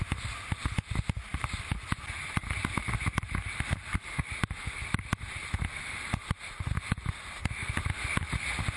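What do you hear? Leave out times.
Wind buffeting the camera microphone over the rush and splash of water along a windsurf board sailing at speed, with spray hissing off the hull.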